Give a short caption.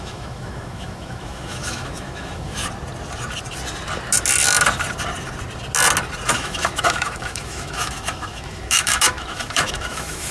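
Plastic zip ties being worked through a plastic RV refrigerator vent grille and its wire-mesh insect screen: irregular rubbing and scraping of plastic on plastic and mesh.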